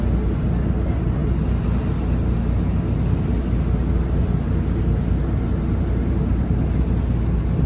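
Ferry's Daihatsu diesel main engine running steadily underway as a low drone, with wind buffeting the microphone and the rush of sea water alongside.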